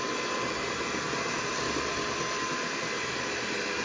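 Electric stand mixer running steadily, its beaters mixing oil, eggs and sugar in a stainless steel bowl: an even motor whir with a constant high tone.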